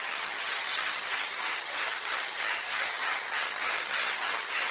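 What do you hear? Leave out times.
A packed hall's audience applauding.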